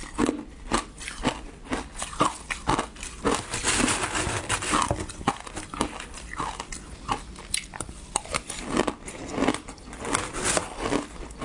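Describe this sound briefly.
Close-miked crunching and chewing of passion-fruit shaved ice, one mouthful after another, with many short crackles. Between mouthfuls, a metal spoon digs into the ice.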